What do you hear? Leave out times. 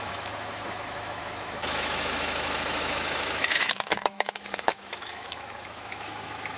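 A car tyre rolling over small plastic toys and crushing them, with repeated sharp cracking and crunching over the steady low hum of the car's idling engine.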